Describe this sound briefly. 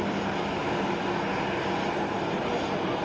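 Boeing 737-800's CFM56-7B jet engines running at taxi idle, a steady hum with a whine.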